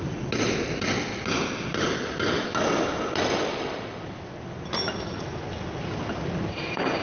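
A steel tube knocked down repeatedly into a truck wheel hub's bearing bore: about seven sharp metal clanks with a ringing tail in the first three and a half seconds, then a few lighter knocks later.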